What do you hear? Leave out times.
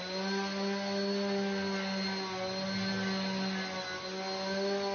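Electric orbital sander running steadily as it sands the willow face of a cricket bat blade, its motor pitch dipping briefly a few times as it is pressed into the wood.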